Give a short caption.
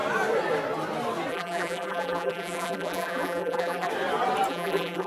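Chatter of many people talking at once, a steady murmur of overlapping voices with scattered faint clicks.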